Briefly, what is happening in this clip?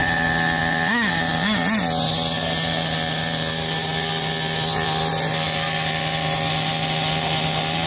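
Nitro two-stroke glow engine of a 1/10-scale RC monster truck idling steadily, with quick throttle blips that rise and fall in pitch.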